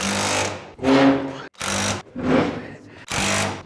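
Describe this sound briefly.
Seized bush hog tailwheel spindle grinding, metal on metal, in its housing as it is twisted back and forth under a puller, in about eight short bursts. The spindle is just starting to break loose.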